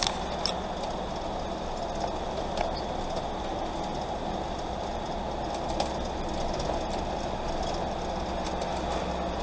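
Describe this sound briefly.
A camper van's engine and tyre noise heard from inside the cab while it drives at a steady pace, a low even drone.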